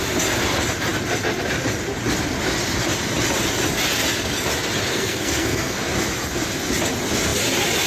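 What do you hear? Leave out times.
Freight train of HFD hopper wagons rolling steadily past at close range. The steel wheels rumble on the rails, with a running clatter of knocks as they pass over rail joints.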